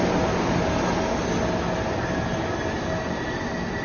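Regional train hauled by an E.464 electric locomotive rolling past along the platform: a steady rumble of the coaches' wheels on the rails that slowly fades as the locomotive moves on. A thin, high, steady squeal comes in about halfway through.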